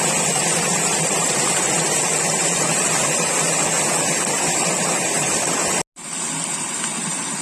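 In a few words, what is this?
ambient noise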